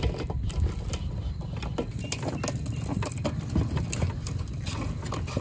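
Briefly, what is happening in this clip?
Handling noise with scattered clicks and sharp knocks as a large seasoned fish is worked in a steel basin and clamped between split bamboo sticks.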